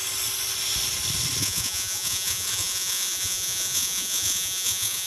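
Angle grinder with a disc running against a stucco wall: a steady, loud high hiss of the spinning disc grinding the render.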